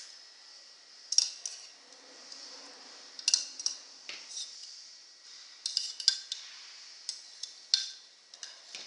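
Metal kitchen utensils clinking and tapping: about a dozen sharp clicks, mostly in small clusters of two or three, over a faint steady hiss.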